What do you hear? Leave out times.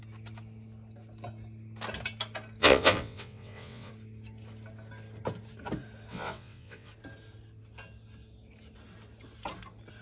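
Mechanic's tool work during exhaust and engine teardown: scattered clanks and knocks of metal parts and hand tools.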